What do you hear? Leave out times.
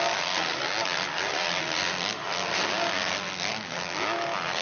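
Several motocross dirt bikes racing on a dirt track, their engines revving up and down as the riders accelerate and shift.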